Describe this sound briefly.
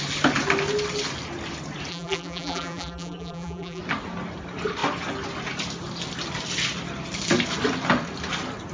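Water being scooped with a plastic dipper and poured over a wet dog, splashing onto a tiled floor, over a steady rush of water running from a hose into a bucket. Scattered sharp splashes and knocks of the dipper against the bucket come through the rushing.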